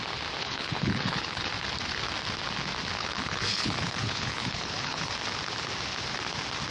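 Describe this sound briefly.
Rain pattering steadily, a dense haze of small drop clicks.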